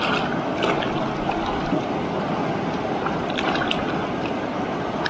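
Steady rush of river water, with a few short light clicks scattered through.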